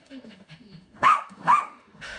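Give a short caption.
Dog barking.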